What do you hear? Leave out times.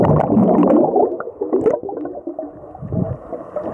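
Uneven underwater sloshing and gurgling of water around a submerged camera while snorkelling.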